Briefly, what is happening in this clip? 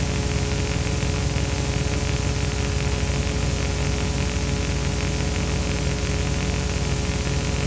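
Steady hiss with a low electrical hum and several faint steady tones, unchanging throughout: the noise floor of a silent home-movie film transfer, with no other sound.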